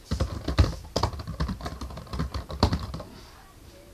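Typing on a laptop keyboard: a quick, irregular run of key clicks that stops about three seconds in.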